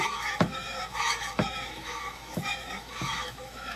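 Wire whisk stirring thick, melting cheese sauce in a nonstick pan: rhythmic wet swishing strokes, with a light click of the wires against the pan on each stroke.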